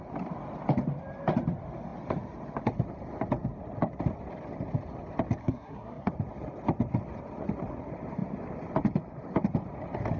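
Alpine coaster sled running along its rail: a steady rolling rumble from the wheels, with frequent sharp clacks, about two or three a second.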